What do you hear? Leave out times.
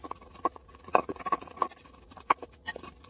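Chef's knife chopping garlic cloves on a wooden cutting board.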